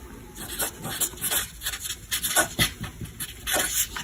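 Felt-tip marker writing a word on paper: faint, short strokes of the tip across the sheet.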